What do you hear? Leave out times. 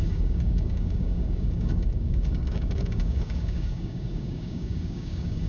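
Car driving along a road: a steady low rumble of engine and tyres.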